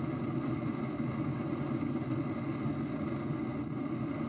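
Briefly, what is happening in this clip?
Old gasoline blowtorch burning steadily, its burner giving off a constant deep rushing noise.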